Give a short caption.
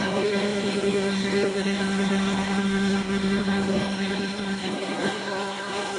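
Small CNC mill running: a steady spindle whine with cutting noise as a small end mill mills a pocket in black plastic at an increased feed rate.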